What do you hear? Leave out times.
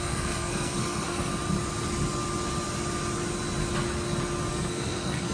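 Steady machinery noise of a running PP/PE plastic film pelletizing line, a constant hum and rush with a few faint whining tones that come and go.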